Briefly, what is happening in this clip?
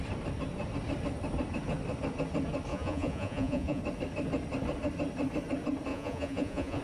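Talyllyn Railway's narrow-gauge steam locomotive No.3 'Sir Haydn' under way, heard from the cab: a steady rumble and rattle of the engine and its wheels on the track.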